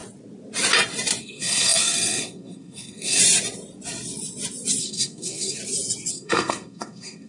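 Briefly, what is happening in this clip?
Gloved hands handling an aluminium profile and setting it against a lathe's steel cross slide: a series of sharp light clicks and knocks of metal on metal, with soft rubbing and scraping between them.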